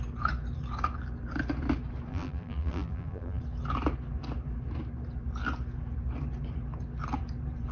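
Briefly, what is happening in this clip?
Close-up eating sounds: popsicle ice and blackberries being bitten and chewed.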